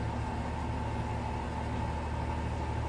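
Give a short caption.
Truck engine running steadily with an even hum.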